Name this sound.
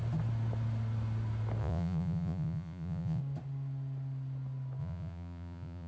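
car engine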